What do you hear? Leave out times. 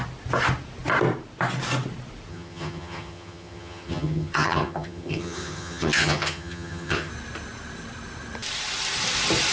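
Kitchen knife peeling and slicing eggplant on a wooden chopping board: scraping with a series of sharp knocks of the blade on the wood.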